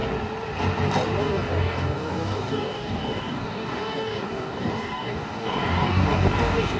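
Forklift reversing alarm beeping over and over from about two seconds in, with the forklift engines running low underneath.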